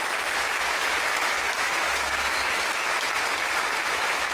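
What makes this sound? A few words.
audience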